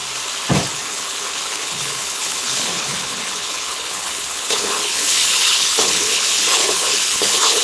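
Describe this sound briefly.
Sauce and spice paste sizzling in hot oil in a metal wok, with a slotted metal spatula scraping and tapping against the pan as it is stirred.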